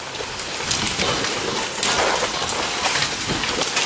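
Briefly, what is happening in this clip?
Excavator demolishing a brick building: rumbling crashes and knocks of brick and masonry breaking and falling.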